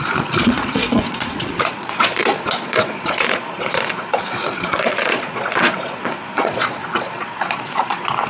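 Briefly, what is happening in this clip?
Saint Bernard eating raw chicken from a metal bowl: chewing and gulping.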